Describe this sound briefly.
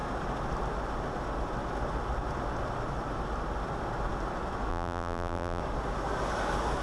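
Locomotive air horn sounding a chord of several tones in three long blasts with short breaks between them.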